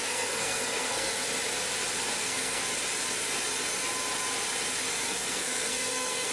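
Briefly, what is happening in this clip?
Large band sawmill blade cutting lengthwise through a big mahogany log: a steady, loud sawing noise over the machine's steady hum.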